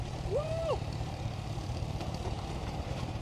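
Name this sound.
scooter ride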